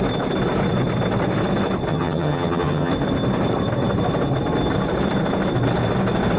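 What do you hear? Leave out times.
Wooden roller coaster's chain lift hauling the train up the lift hill: a steady mechanical rattle and rumble with a thin, constant high whine over it.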